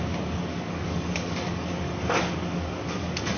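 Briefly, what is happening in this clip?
Kitchen background.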